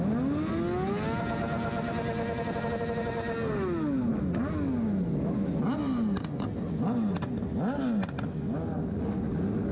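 Motorcycle engines: over a steady, lower-running engine, a motorcycle revs up, holds high revs for about two seconds, drops back, then blips the throttle several times in quick succession, with a few sharp cracks among the blips.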